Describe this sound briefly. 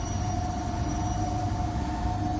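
Steady running noise of wood grain transfer equipment: a constant high whine over a low rumble, unchanging throughout.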